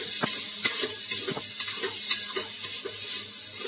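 Metal spatula scraping and stirring soaked urad dal in a stainless steel kadhai, with the dal sizzling in oil; the scraping strokes come about twice a second.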